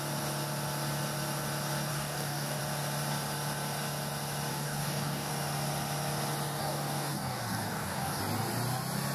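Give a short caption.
Diesel engine of a military heavy-haul tractor truck running steadily under load.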